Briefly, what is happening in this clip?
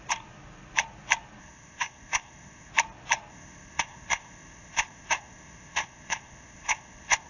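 Sharp, regular ticks.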